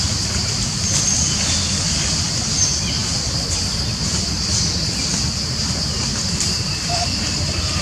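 Steady high-pitched drone of forest insects over a low background rumble, with a few faint short chirps.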